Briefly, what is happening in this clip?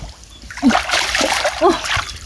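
Hands splashing and sloshing in a shallow, muddy stream pool while groping for catfish.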